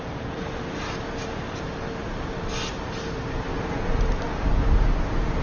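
New York City subway train approaching on the open-air line: a low rumble of wheels on rail that swells about halfway through, over a steady background with a faint steady tone.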